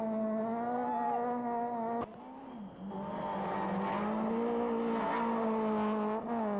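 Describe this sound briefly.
Skoda Felicia Kit Car rally engine revving hard at close range, its pitch climbing and falling again and again as the driver works up and down the gears and lifts for corners. Tyres hiss and spray on the wet road through parts of it.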